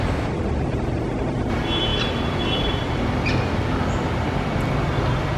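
Steady low rumbling background noise, with a few faint, short, high chirps about one and a half seconds in and a couple of faint ticks later.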